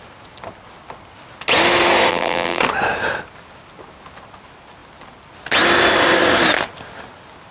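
Cordless drill run twice into a wooden stair handrail, each run a steady whine lasting about a second, about four seconds apart.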